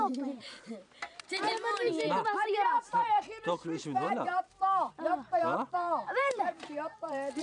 Hebron waste dump, children showing collected metal inside a cave, project trans4m orchestra